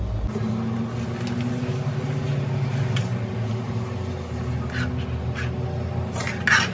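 Chopped green onions being scooped by hand and dropped into a plastic container, with soft rubbing and rustling. Near the end come a few quick scrapes and knocks as a knife sweeps the last pieces across a plastic cutting board. A low steady hum runs underneath.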